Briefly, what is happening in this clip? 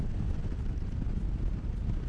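Steady wind noise buffeting the helmet-mounted microphone while riding a Yamaha Tracer 7 motorcycle at speed, with the bike running underneath.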